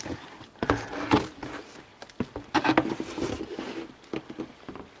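Scattered light knocks, taps and rustles of things being handled and moved about on a table top, as the table is cleared.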